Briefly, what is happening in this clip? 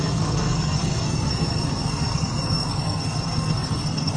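Steady mechanical drone like an engine running, with a continuous low hum.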